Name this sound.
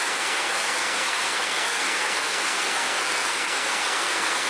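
rain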